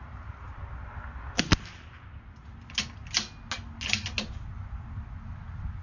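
Sharp metallic clicks from a bolt-action rifle being handled: a loud pair of clicks, then about a second later a quick run of five or six more.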